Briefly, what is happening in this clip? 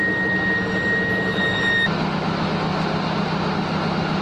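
Heavy vehicle engines and crane hydraulics running under load, with a steady high whine that shifts in pitch now and then. The sound changes abruptly several times, and the last part is a steadier, noisier running sound.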